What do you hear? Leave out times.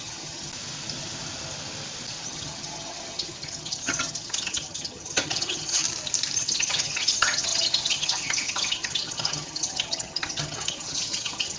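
Samosas deep-frying in hot oil in a metal karahi.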